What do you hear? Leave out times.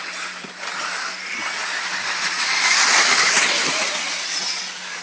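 Electric 1:10-scale 4WD off-road RC buggies racing on a dirt track.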